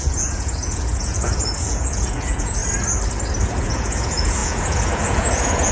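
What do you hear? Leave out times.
Outdoor ambience.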